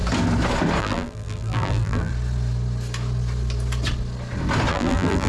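Forklift running steadily while a pallet of netted firewood is set down on the truck's loading floor, with several bursts of knocks and clunks as the load is placed and the forks pulled out.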